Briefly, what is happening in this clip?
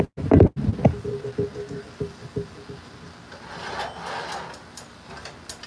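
Steak frying in a pan: scattered crackles and pops of spitting fat, with tongs clicking against the pan as the meat is turned.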